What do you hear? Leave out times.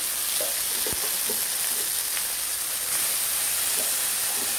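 Shallots, dried red chillies and green chillies sizzling steadily in hot oil in a stainless steel pot, well sautéed, with a slotted steel spatula scraping and ticking against the pot as they are stirred.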